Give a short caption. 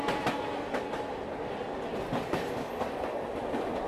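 Train running fast, heard from an open coach doorway: wheels clattering on the rails and wind rush, with a train horn sounding.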